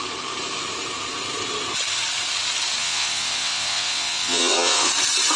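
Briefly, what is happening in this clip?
Mushroom, pea and tomato masala sizzling faintly and steadily in a covered steel pan.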